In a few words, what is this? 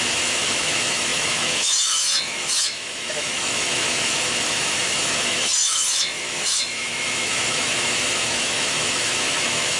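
table saw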